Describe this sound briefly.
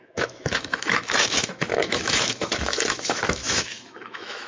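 Foil wrappers of 2014 Panini Crown Royale card packs crinkling and tearing as the packs are handled and opened, with cardboard boxes and cards clicking and sliding. It comes in irregular bursts with short pauses between them.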